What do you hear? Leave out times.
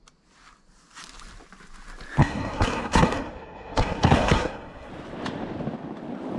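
Shotguns firing at ducks.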